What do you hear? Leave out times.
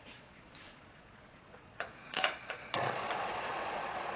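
A wok knocks a few times against a gas stove's burner grate.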